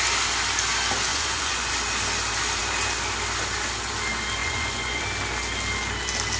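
Rice batter sizzling steadily as it is ladled into a hot nonstick pan greased with a little ghee.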